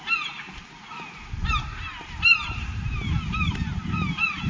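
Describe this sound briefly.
A large flock of gulls calling, many short, falling cries overlapping without a break.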